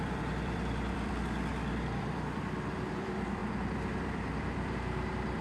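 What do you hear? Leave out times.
A fishing boat's engine running steadily under way, a loud low drone with a steady hum of tones above it, mixed with the rush of the wake.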